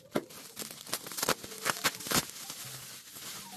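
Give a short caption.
Plastic wrap crinkling and rustling in irregular sharp crackles as a wrapped carved stone skull is lifted and handled.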